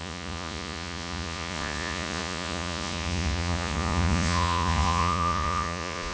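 Cars driving past on a rain-soaked road: tyre hiss on wet tarmac and engine noise swell to a peak about four and a half seconds in as one passes close, then ease off. Heavy rain hisses underneath throughout, with a short squeal near the peak.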